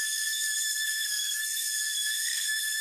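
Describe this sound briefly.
Irregular light clicks and rubbing for most of the stretch.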